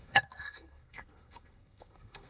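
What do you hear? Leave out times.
Close-miked chewing and crunching of crispy fried food, a run of small sharp crackles and clicks.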